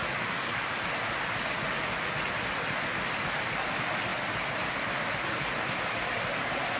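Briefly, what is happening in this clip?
Large football stadium crowd applauding, a steady unbroken wash of clapping.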